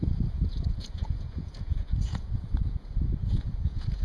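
A knife cutting a wild turkey's breast meat free from the bone and the carcass being handled: soft irregular rustling of feathers and skin with many low, dull thumps and a few faint crackles.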